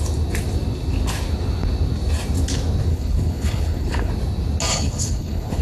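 A knife cutting chunks of butter off its wrapper into a bowl of flour: scattered faint clicks, soft scrapes and wrapper crinkles, one sharper about five seconds in, over a low steady hum.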